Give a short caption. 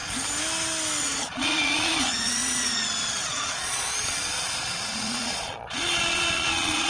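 Electric motors of a Huina radio-controlled excavator whining, the pitch rising and falling with each swing of the boom, arm and bucket. A few short loud rushes of soil pouring from the bucket.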